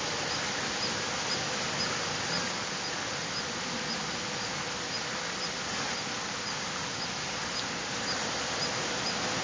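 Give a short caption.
Insects calling outdoors: a constant high-pitched drone.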